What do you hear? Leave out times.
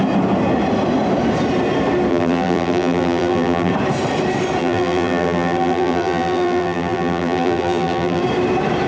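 A long string of autorack freight cars rolls past close by: a loud, steady rumble and clatter of steel wheels on rail, with a steady whining tone running over it.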